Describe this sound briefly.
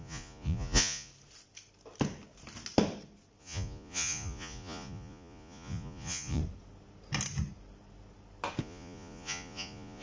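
Irregular clicks, rattles and small knocks from hand work inside a welder's metal chassis: nylon cable ties being pulled tight around the wiring, with the wires and frame being handled.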